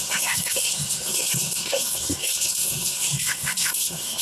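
Hand kneading freshly drained chhena (paneer curds) on a steel plate: soft, wet squishing with irregular small smacks and clicks as the palm presses and drags the curd across the metal.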